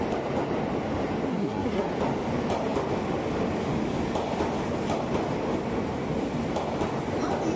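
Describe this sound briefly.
E657-series electric express train pulling out and gathering speed.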